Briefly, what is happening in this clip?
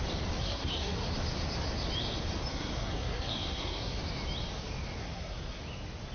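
Outdoor ambience.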